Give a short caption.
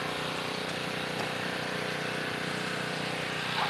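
An engine running steadily at a constant pitch.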